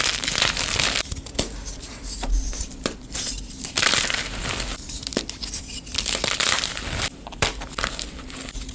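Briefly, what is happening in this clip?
Blocks of dyed gym chalk being snapped and crushed between the fingers, crumbling into powder with dense, irregular crunching and sharp snaps.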